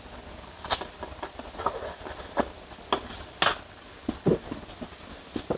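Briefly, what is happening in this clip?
Close-up eating sounds: instant noodles slurped and chewed.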